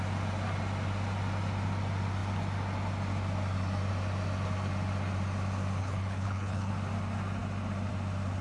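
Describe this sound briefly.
Bulldozer's diesel engine running steadily at an even pitch, with no change in load.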